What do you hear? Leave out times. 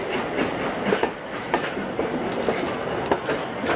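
Narrow-gauge steam locomotive 'Plettenberg' working, its exhaust beating in a steady rhythm over a hiss of steam.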